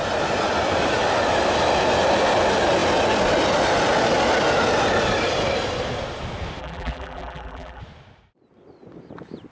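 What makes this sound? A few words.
freight train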